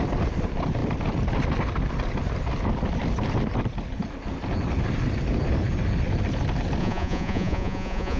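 Mountain bike riding down a dirt singletrack: tyres crunching over dirt and rock, and the bike rattling over the bumps, with wind rushing over the microphone. The noise dips briefly about three and a half seconds in.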